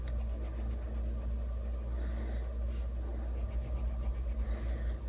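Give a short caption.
Colored pencil scratching on paper in quiet repeated strokes as leaves are colored in, over a steady low hum.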